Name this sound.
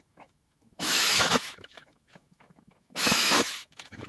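drill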